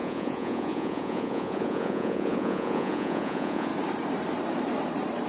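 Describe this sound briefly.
Tractor-driven Bhaike paddy threshing machine running steadily at work, a continuous dense mechanical din.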